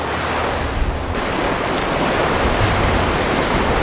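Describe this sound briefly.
Ocean surf washing on a rocky shore, a steady rush that swells and eases, with some wind on the microphone.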